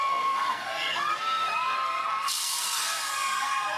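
Many riders on a large swinging, flipping gondola amusement ride screaming together, with long held and sliding screams. About two and a half seconds in, a loud hiss cuts in for over a second.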